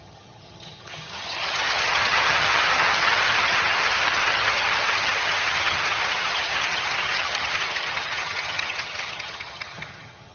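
Audience applauding, starting about half a second in, quickly building to full strength, then dying away near the end.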